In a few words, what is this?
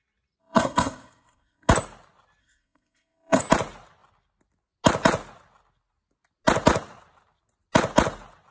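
pistol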